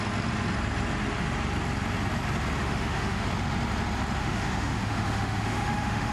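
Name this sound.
bulldozer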